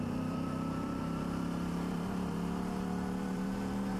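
Sport motorcycle engine running steadily while cruising in highway traffic, its pitch easing down slightly, over a steady hiss of wind and road noise.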